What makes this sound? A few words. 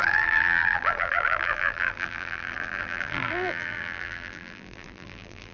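explosion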